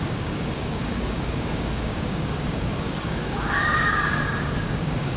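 Steady outdoor hiss, with a faint high falling chirp just after the start and one short pitched call, rising and then held for about a second, a little past the middle.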